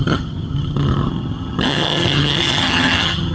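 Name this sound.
motorcycle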